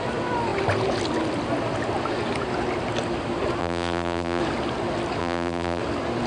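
Pool water lapping and splashing as children paddle and kick in swim rings, under a faint steady hum. A single short knock about half a second in.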